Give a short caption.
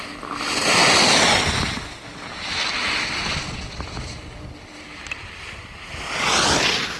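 Skis carving and scraping on packed snow through a series of slalom turns, each turn a surging hiss.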